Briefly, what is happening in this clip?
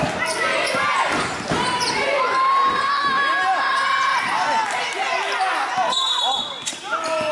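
A basketball dribbled on a hardwood gym floor, with sneakers squeaking as players cut and drive.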